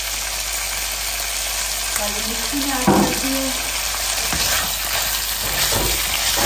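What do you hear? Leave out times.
Diced chicken and green onions sizzling steadily in butter in a nonstick pan.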